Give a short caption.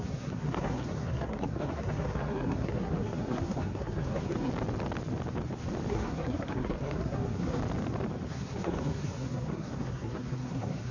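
Motorboat running steadily at speed, its engine hum mixed with water rushing along the hull and wind buffeting the microphone.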